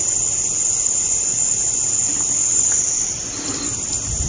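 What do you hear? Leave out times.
Steady high-pitched hiss, with a few faint taps and knocks from hands working a soldering iron and wires at a transformer's terminals.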